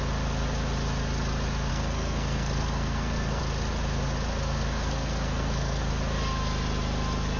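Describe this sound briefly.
Steel Green spreader-sprayer's Briggs & Stratton Vanguard 21 hp V-twin engine running steadily.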